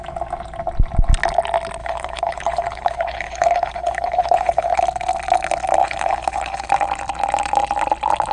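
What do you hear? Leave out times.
Water poured from a stainless-steel kettle into a tall tumbler, its pitch rising steadily as the tumbler fills.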